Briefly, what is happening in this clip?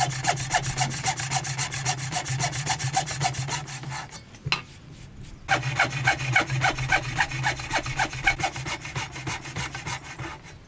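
Wooden frame saw cutting a hardwood block by hand, fast even back-and-forth strokes rasping through the wood with a few short breaks. The strokes are sawing kerfs along marked lines for a joint.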